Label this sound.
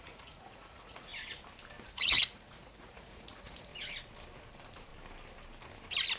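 bird bathing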